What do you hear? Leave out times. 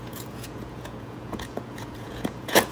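Cardboard graphics card box being handled and opened.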